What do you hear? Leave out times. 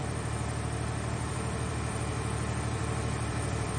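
Car scrap baler's hydraulic power unit running with a steady drone while its grab presses down a car shell.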